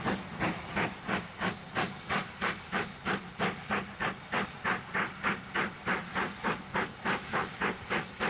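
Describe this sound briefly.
Two steam locomotives, a BR Standard Class 5MT 4-6-0 and a 9F 2-10-0, double-heading a train as it pulls away, with hissing steam.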